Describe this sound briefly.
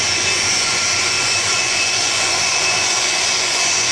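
Boeing 747-400 freighter's four turbofan engines running at taxi power.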